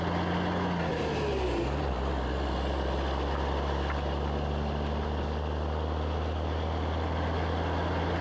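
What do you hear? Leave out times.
Caterpillar C15 ACERT inline-six diesel truck engine on 8-inch straight-piped stacks, revved up and let back down several times.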